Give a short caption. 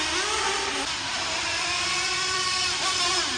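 Traxxas Nitro Slash's 3.3 nitro glow engine revving up and down as the truck drives, its pitch rising and falling.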